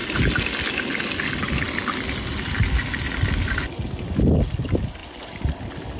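Floured smallmouth bass frying in hot oil in a pan, a steady crackling sizzle. About three and a half seconds in it drops quieter, and a short knock sounds about four seconds in.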